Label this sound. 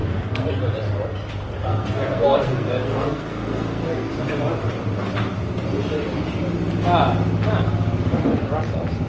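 quad bike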